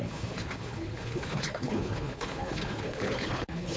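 Low, indistinct murmured voice sounds over store background noise, broken by a sudden brief drop in level near the end.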